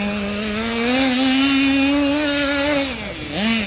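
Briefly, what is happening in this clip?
The small two-stroke engine of a vintage Kyosho Sand Master RC truck, revving up and down as it is driven.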